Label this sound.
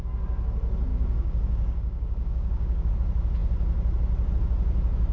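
truck engine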